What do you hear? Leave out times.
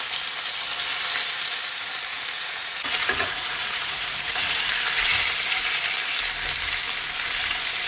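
Pork belly and pork neck slices sizzling in a hot grill pan: a steady frying hiss.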